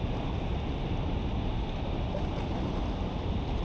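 Steady rush of turbulent white water churning below a dam spillway.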